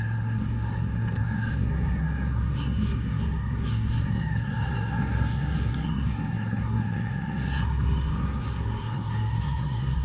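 Electric motors and gearing of radio-controlled Cat construction models working: a high whine that steps up and down in pitch and dips briefly several times as the load changes, over a steady low hum.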